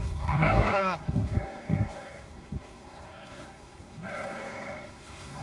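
Zwartbles sheep bleating: about five calls, each roughly a second long, some with a wavering quaver and one held on a steady pitch.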